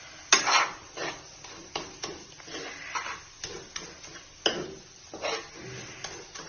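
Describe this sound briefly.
Steel spoon scraping and tapping against a nonstick kadhai in irregular strokes while stirring grated potato halwa as it fries in ghee, with a low sizzle underneath.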